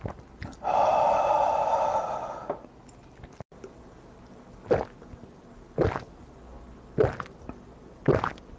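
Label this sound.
gulping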